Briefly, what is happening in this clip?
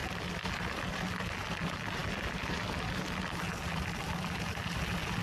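Bicycle tyres rolling over a forest track: a steady crunching with many small crackles and ticks over a constant low rumble.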